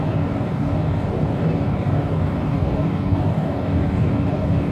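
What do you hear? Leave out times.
Scania OmniCity double-decker bus engine running steadily under way, heard from inside the passenger saloon as an even drone over road noise.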